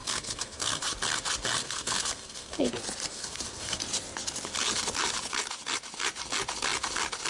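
A Heidi Swapp hand paper distresser scraped again and again along the edges of patterned cardstock paper, a quick, irregular series of rasping strokes that fray the paper edge.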